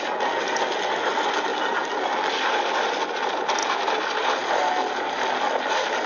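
A giant stone boulder rolling through a rock tunnel, a steady grinding rush of noise.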